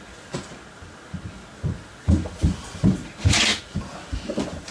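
A series of soft, low thumps and knocks on a tabletop, loudest about three and a half seconds in, where a brief rustle comes with the knock: things being handled and set down on a drawing table.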